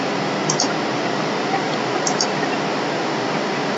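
Computer mouse button double-clicked twice, once just under a second in and again about two and a half seconds in, over a faint steady hiss.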